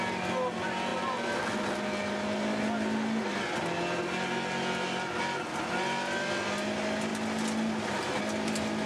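Rally car engine heard from inside the cabin, driven hard: the revs climb and drop sharply at each upshift, about three and a half and eight seconds in, over steady gravel road noise.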